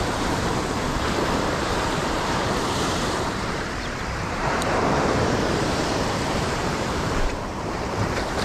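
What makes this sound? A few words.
ocean surf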